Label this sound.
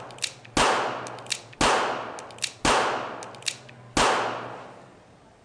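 gun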